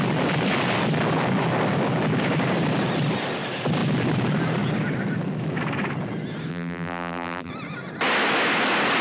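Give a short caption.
The rumble of a large explosion dying away.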